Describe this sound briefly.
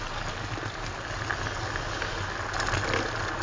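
Steady ride noise from an electric kick scooter on the move, picked up by an action camera: wind and road rumble, with a few short knocks from bumps.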